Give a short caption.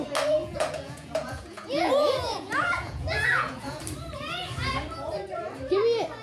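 Children's excited voices, shouting and squealing over each other, with scattered short sharp knocks.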